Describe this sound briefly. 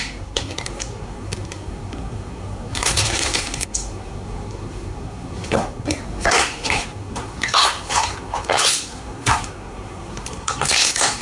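Thick blue slime worked by hand in a plastic tub, giving a string of short, irregular squishing and crackling sounds, some in quick runs, with quieter gaps between.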